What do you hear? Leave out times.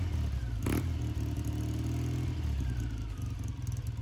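1968 Kawasaki W1S 650 parallel-twin motorcycle engine, just fired up after two weeks standing.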